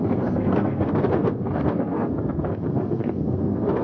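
Wind buffeting the microphone: a loud, steady low rumble of wind noise.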